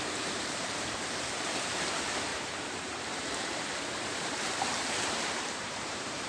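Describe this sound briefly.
Small waves of the Baltic Sea washing over shallow water and a sandy shore.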